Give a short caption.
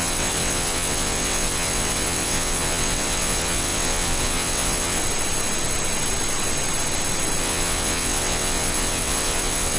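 Steady hiss of static-like background noise, with a few thin, constant high-pitched whines running through it and no other event.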